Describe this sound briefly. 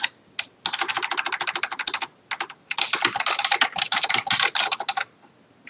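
Computer keyboard being typed on fast, in quick runs of keystrokes broken by brief pauses.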